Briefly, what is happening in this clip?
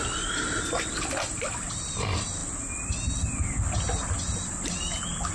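Rainforest ambience: a steady high insect drone under many short, repeated chirping calls, with a few sharp knocks.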